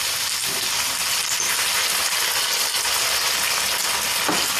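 Onion and freshly added chopped tomatoes frying in hot oil in a non-stick wok: a steady sizzle with fine crackles. A single light knock sounds near the end.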